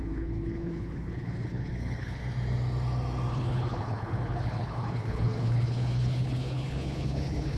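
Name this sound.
vehicle engine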